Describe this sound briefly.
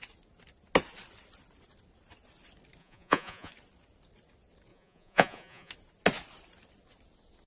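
Wood being chopped with a hand axe or hatchet: six sharp chops at an uneven pace, with fainter knocks and crackles between them.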